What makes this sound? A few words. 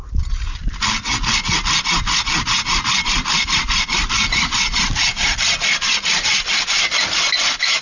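saw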